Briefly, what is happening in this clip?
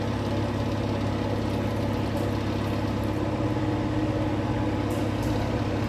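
A steady mechanical hum, like a motor running.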